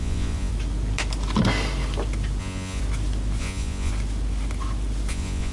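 Small clicks and faint ticks of fingers working the freshly cut ends of a power-pack lead, with one sharp click about half a second in and a short scuffing sound just after.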